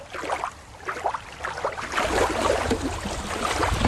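Water sloshing, then about two seconds in a hand splashes and sloshes in shallow water to scoop up a toy, over a low rumble.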